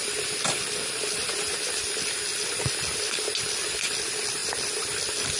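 Small wood fire crackling faintly: a handful of sharp, scattered pops over a quiet background hiss.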